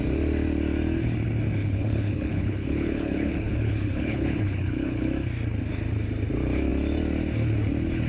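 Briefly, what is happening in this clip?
Dirt bike engine running under constantly changing throttle while riding a rough trail.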